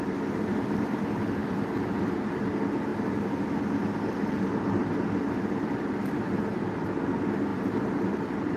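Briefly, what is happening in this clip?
Steady road noise and low engine hum heard inside a car's cabin while driving along a highway.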